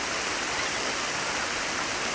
Fontaine place de la Rotonde de la Villette - Paris, 10eme (Jaurès)
Paris, France, 21 May, 16:10